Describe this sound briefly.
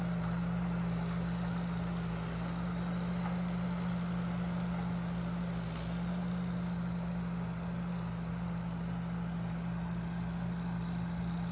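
Tamco S7000 combine harvester's diesel engine running steadily under load while it harvests corn. It makes a loud, even drone with a strong low hum and a mechanical rattle of the cutting and threshing gear over it.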